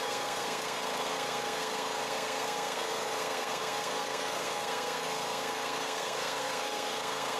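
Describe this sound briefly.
Tractor engine running steadily as the tractor pulls a rear-mounted fertilizer applicator across a field.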